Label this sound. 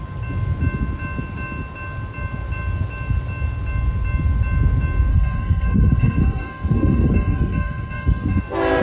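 train horn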